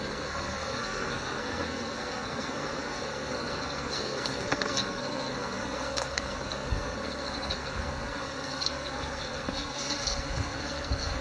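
A swarm of Japanese honeybees buzzing steadily as the cluster climbs up into an empty hive box fixed above it.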